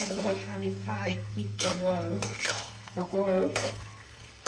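A metal spatula scraping and clanking against a kadai as a pork and potato curry is stirred, with a light sizzle from the pan. A person's voice runs underneath.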